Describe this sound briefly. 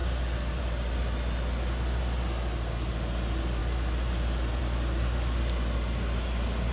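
Old-model Hoa Mai diesel truck heavily loaded with acacia logs, its engine labouring up a steep dirt grade with a steady low drone that grows gradually louder as it approaches.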